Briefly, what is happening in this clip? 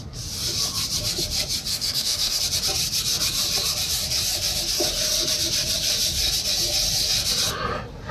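Soft pastel scraping and rubbing across paper in stretches of strokes, a dry scratchy hiss broken by a few short pauses.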